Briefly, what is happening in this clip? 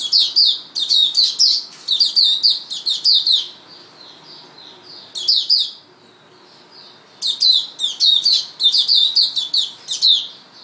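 A caged white-eye (mata puteh) singing.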